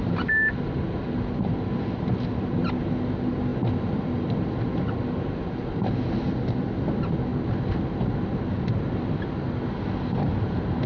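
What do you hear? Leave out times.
Steady road and engine noise from inside a moving car on a wet road.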